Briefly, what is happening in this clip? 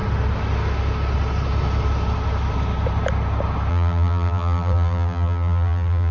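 Kenworth tanker truck's diesel engine idling with a steady low hum.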